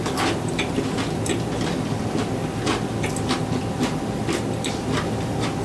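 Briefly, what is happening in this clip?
Soft, irregular clicks and taps of bacon pancakes being lifted and handled on a wooden cutting board, over a faint steady hum.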